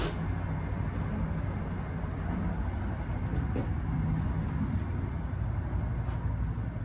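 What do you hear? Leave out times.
Train rumble with a steady low hum.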